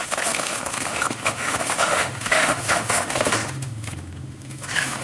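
Plastic toy excavators and trucks scraping, crunching and knocking through sand, in a busy run of short scratches and clicks. A faint low hum runs underneath from about half a second in.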